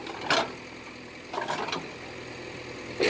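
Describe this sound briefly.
JCB backhoe loader's diesel engine running steadily while the backhoe bucket digs and dumps earth, with scattered sharp knocks and clatters as it works.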